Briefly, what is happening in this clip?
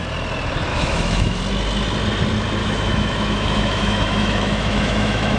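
Caterpillar C12 inline-six turbo diesel of a Sterling L9500 semi truck running, with a string of knocks and rattles through the first part.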